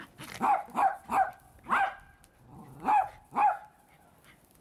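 Small dog yapping in play: a quick run of high-pitched barks in the first two seconds, then two more a little after three seconds.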